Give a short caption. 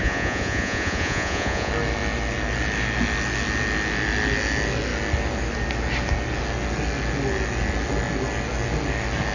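Electric hair clipper running with a steady hum as it cuts short hair for a skin fade.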